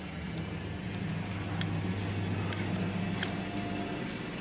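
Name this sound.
footsteps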